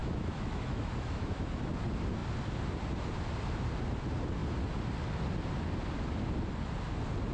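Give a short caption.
Steady road noise from a car driving on wet roads in the rain: a constant rumble of tyres and wind with no changes.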